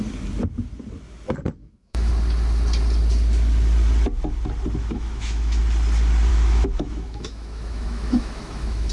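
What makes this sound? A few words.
wind noise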